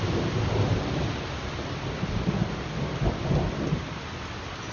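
Thunderstorm: steady rain with a low rumble of thunder that swells twice and eases off about four seconds in.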